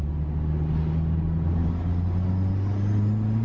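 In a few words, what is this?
car engine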